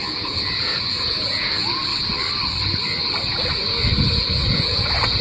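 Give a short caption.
Night chorus of frogs and insects: a steady high insect trill with frogs calling in regular, evenly spaced pulses.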